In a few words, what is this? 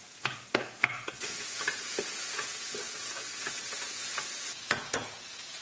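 knife chopping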